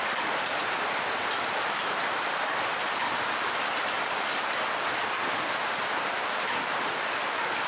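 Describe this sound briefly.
Steady rain falling.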